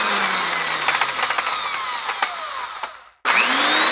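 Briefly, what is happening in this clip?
High-speed electric power-tool motor whining in three hard-cut takes, each slowing down with a falling pitch.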